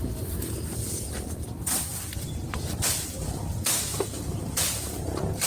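Leafy brush being hacked: five sharp swishing cracks roughly a second apart, starting about one and a half seconds in, with light rustling of leaves between them.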